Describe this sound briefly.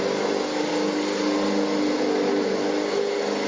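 Cordless drill boring cable holes through an OSB board.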